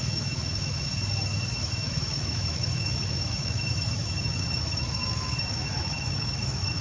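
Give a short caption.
Steady outdoor background noise.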